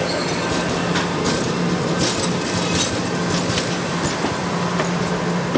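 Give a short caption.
Stainless-steel passenger cars rolling past close by: a steady rumble of wheels on the rails with a low hum and scattered sharp clicks.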